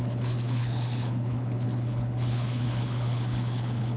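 Sewing thread being drawn through crocheted fabric and zipper tape during hand-stitching, heard as three rubbing hisses, the last the longest, over a steady low hum.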